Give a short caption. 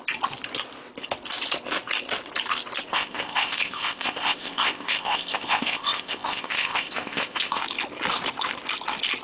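A person chewing crispy fried tangsuyuk (Korean sweet-and-sour pork) close to the microphone: a steady, irregular run of small crunches and crackles.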